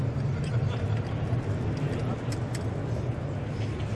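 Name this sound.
motorcycle engine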